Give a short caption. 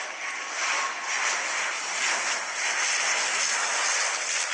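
Flybe Bombardier Dash 8 Q400 turboprop on final approach.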